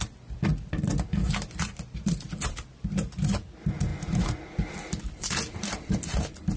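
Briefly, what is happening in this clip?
Frets on a taped-off maple guitar fingerboard being worked by hand: a rapid, irregular run of short scratchy rubbing strokes and small clicks, as in fret polishing.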